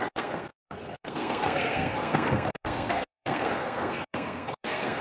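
Squash ball thuds and slams off the court walls and floor during a rally, with voices in the background; the audio cuts out briefly several times.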